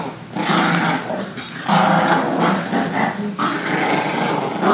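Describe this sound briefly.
Dogs growling in play while tugging at a toy: a bulldog and a Yorkshire terrier in a tug-of-war. The growls run on in rough, uneven swells.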